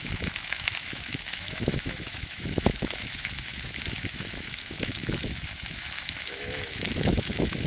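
Dry grass fire crackling and hissing as a line of flames burns across a field, with fine crackles throughout. Irregular low rumbles come and go, strongest a little before the end.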